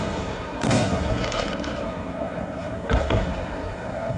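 Aerial firework shells bursting: a sharp bang right at the start, a louder bang about a second in with a trailing crackle, and a quick double bang around three seconds in.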